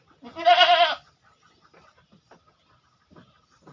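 A goat bleats once, a single wavering, quavering call lasting under a second, about half a second in.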